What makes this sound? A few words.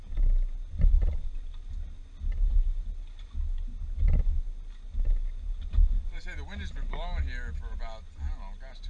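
wind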